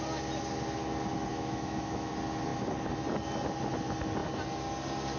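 Motorboat engine running steadily at towing speed as a constant hum, with the rush of water from the wake.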